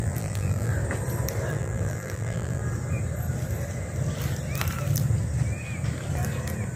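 Birds calling in the trees: several short calls, mostly from about four seconds in, over a steady low rumble of wind and handling noise on the moving camera's microphone.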